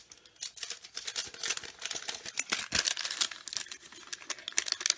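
Paper and card handling: a dense run of small crackles, rustles and taps as a wax card pack and baseball cards are handled, with a sharper knock about three seconds in.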